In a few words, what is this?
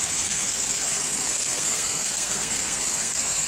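rain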